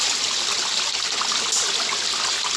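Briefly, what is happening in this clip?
A small forest stream trickling steadily over stones, with scattered sharp clicks and knocks of hikers' footsteps and a trekking pole on the rocks.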